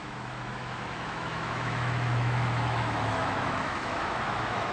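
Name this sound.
road traffic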